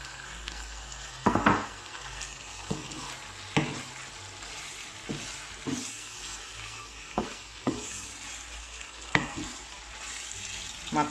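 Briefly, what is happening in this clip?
Wooden spoon stirring and tossing pasta in a frying pan over a steady low sizzle, with a few uneven knocks of the spoon against the pan.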